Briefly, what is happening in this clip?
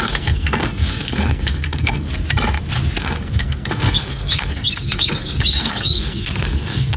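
A songbird singing three bursts of quick high chirping notes, over frequent light clicks and knocks.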